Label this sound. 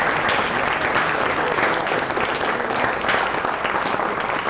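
applause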